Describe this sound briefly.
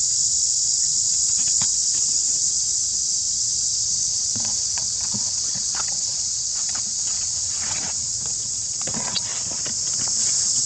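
A steady high-pitched insect chorus.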